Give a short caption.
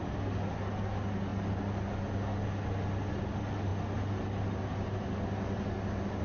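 Steady, loud low hum with an even rushing noise over it, from a bakery's exhaust fan and oven running.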